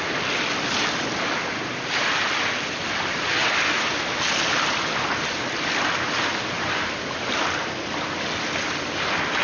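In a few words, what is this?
water waves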